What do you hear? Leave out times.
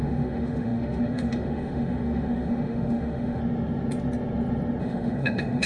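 Metal spoon clinking and scraping against an opened can of wet cat food as the food is scooped out: scattered sharp clinks, two of them louder, over a steady low hum.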